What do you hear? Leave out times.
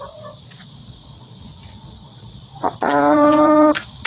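Hens pecking pellets from a plastic feeder: a steady run of sharp beak taps.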